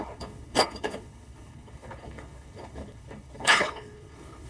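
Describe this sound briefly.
Metal bearing support being worked by hand over the input shaft bearing onto a tractor transmission case: scattered metal clicks and clanks.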